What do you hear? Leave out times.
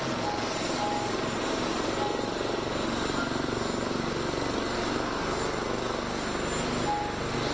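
Steady turbine noise from military helicopters preparing to start, an AH-64D Apache Longbow and an OH-1: a dense, even rumble with a thin high whine over it.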